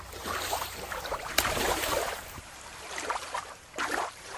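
Water lapping and sloshing in uneven surges, with a sharp click about one and a half seconds in.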